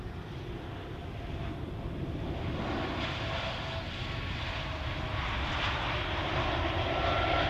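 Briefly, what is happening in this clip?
Airbus A220-300's Pratt & Whitney PW1500G turbofan jet engines under power on a touch-and-go roll.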